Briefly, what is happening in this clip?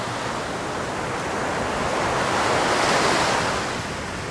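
Ocean surf breaking on a beach: four waves each swell to a loud rush and wash out again, over a steady background hiss of the sea.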